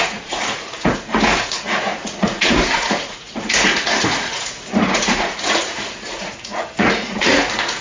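Sticky glue slime squelching and slapping as it is kneaded by hand in a mixing bowl, in irregular wet bursts.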